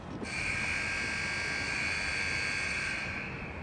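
Electric buzzer of a chain-link security gate, the signal that the gate lock is being released. It gives a steady, high, rasping buzz that starts suddenly and fades out after about three seconds.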